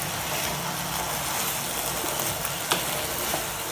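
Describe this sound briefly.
Carrot halwa (grated carrot cooked down in milk, sugar and ghee) sizzling gently in a pan while a wooden spatula stirs and scrapes it through, with a couple of light knocks.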